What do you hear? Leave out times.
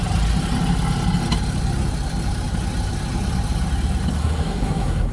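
1931 Ford Model A's four-cylinder flathead engine on a cold start with the choke pulled.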